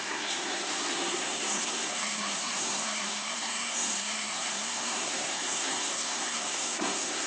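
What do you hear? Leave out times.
Hino 500 tanker truck's diesel engine running as the truck crawls around a tight hairpin bend.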